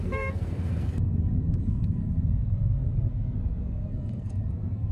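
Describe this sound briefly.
Road traffic: vehicle engines rumbling low.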